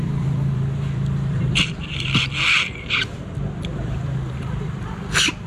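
Slurping as the meat of a cooked sea snail is sucked out of its cut shell, loud for about a second and a half starting some one and a half seconds in, over a steady low hum.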